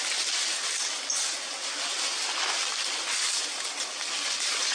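Outdoor forest background: a steady hiss with scattered soft rustles and a few faint clicks.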